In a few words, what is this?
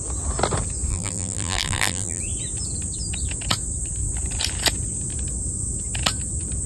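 gunshot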